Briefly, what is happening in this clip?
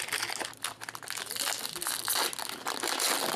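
Foil trading-card pack wrappers crinkling and tearing as the packs are ripped open and the cards handled, giving an uneven run of crackly rustles and small clicks.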